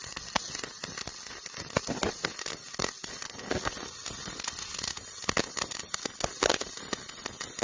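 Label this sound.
welding arc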